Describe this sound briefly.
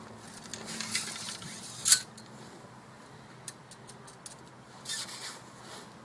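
Handling noises of fishing tackle and a padded jacket.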